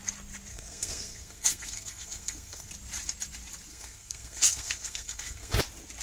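A cloth being hand-washed in a plastic basin of water: irregular sloshing, splashing and wet squelching as it is rubbed and squeezed, with one louder thump near the end.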